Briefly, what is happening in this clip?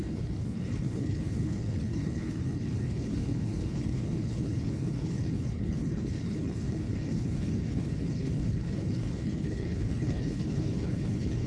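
Boeing 737-800's CFM56-7B turbofan engines at takeoff thrust, heard from inside the cabin during the takeoff roll, together with the rumble of the wheels on the runway. A loud, steady rumble with a faint high whine over it.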